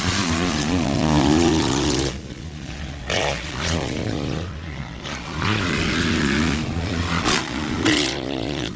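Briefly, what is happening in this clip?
Motocross dirt bike engines revving hard and backing off again and again, the pitch climbing and dropping with each acceleration and gear change as the bikes ride the track.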